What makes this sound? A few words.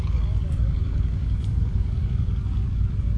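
airplane engine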